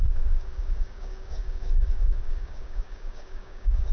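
Pen writing on a paper notebook page, a run of short scratching strokes over an uneven low rumble.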